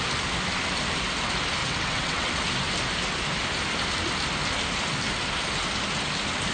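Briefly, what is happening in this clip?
Steady rain falling on trees and surfaces, an even hiss with a few sharper drop ticks.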